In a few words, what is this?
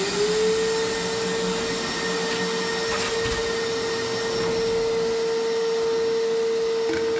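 electric motor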